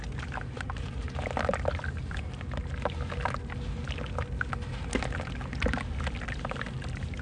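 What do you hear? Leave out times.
Wet sand-cement block being crumbled by hand into a basin of water: gritty sand trickling and splashing into the water, with sloshing as the soaked chunk is dipped and squeezed.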